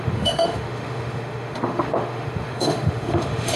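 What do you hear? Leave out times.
Glass mason jars and a plastic canning funnel clinking and tapping as sliced mushrooms are packed into the jars.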